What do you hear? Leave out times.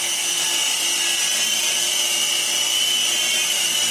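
Candide Lightning RC toy helicopter in flight.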